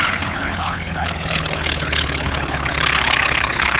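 Piston engine of a World War II-era propeller plane droning as it flies past, with its pitch shifting about halfway through.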